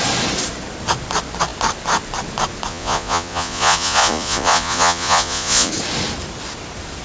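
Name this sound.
pen on paper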